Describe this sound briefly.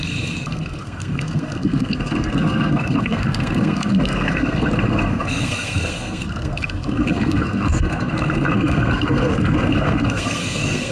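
Scuba diver breathing through a regulator underwater.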